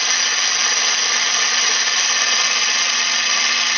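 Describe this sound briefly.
Spring-driven clockwork mechanism of a 1960s Standard Electric (Edwards) BC-1250 coded pull station running, quite noisy, as it turns the code wheel that pulses the alarm code.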